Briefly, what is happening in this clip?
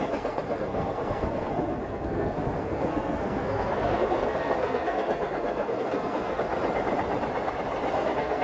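Freight train of loaded DODX flatcars passing at speed close by: a steady rumble and clatter of wheels on the rails.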